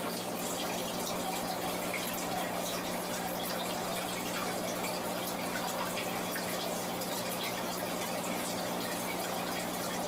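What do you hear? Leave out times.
Aquarium water trickling and dripping steadily, with scattered small drips and a steady low hum underneath.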